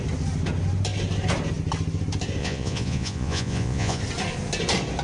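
Large steel ladle scraping and knocking against a big iron wok as a heap of fried rice is stirred and tossed, a few sharp clinks standing out, over a steady low rumble.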